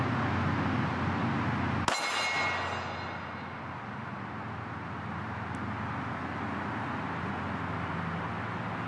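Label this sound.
pistol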